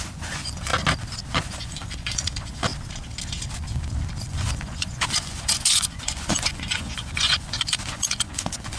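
Irregular light metallic clinks and taps from hand tools and a chrome moped exhaust pipe being handled while the exhaust is test-fitted to the frame.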